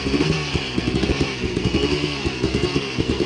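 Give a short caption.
Honda TRX250R quad's two-stroke engine being revved up and down over and over.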